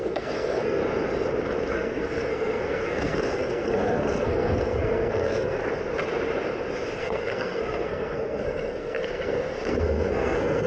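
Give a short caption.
Ice hockey play: skates scraping and carving on the ice, with sharp clacks of sticks and puck scattered throughout, over a steady droning hum.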